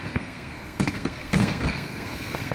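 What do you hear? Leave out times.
Aerial fireworks shells bursting overhead.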